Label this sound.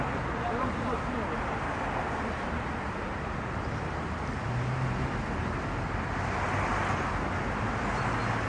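ambience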